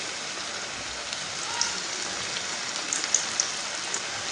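Hot oil sizzling steadily as kababs deep-fry in a wok, with a few small pops and ticks.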